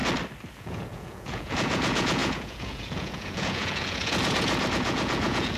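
Machine gun firing in bursts of rapid, evenly spaced shots: a short burst at the start, another about one and a half seconds in, and a longer one from about three and a half seconds in.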